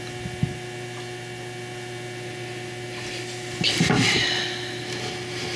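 A steady low hum, with a light click near the start and one sharp knock about four seconds in, followed briefly by a faint scrape.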